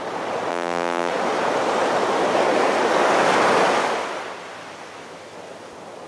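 Ocean surf: waves washing on a beach, swelling to a breaking wave a little under three and a half seconds in, then drawing back and fading.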